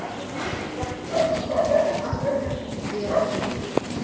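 Footsteps on a hard corridor floor, with faint voices in the distance.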